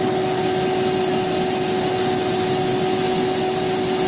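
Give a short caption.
Diamond wire saw running steadily as its wire cuts through reinforced concrete.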